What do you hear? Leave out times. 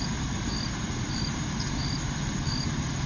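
Insects chirping steadily.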